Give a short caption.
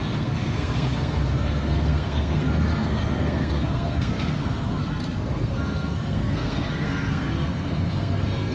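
Street traffic running past.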